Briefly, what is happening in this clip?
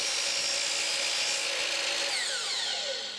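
Miter saw running as it cuts aluminum T-track.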